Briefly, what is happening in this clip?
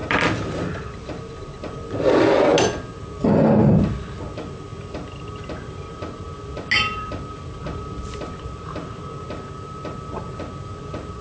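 Small objects, a matryoshka doll among them, being handled and set down on a table: a few separate knocks and clacks, spread out, with short rubbing or thumping sounds between them. A faint steady high-pitched hum runs underneath.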